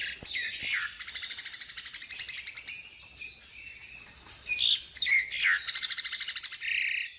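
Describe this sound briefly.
Common myna singing: a varied run of chattering, squawky and whistled notes, broken by several rapid trains of repeated notes and short pauses.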